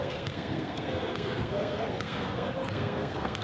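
Basketball being dribbled on a hardwood gym floor, a run of sharp bounces at uneven spacing, over a background of indistinct voices.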